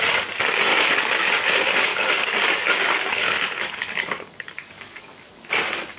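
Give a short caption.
Crisp rustling and crackling of fresh mixed salad leaves being handled and dropped into a ceramic bowl.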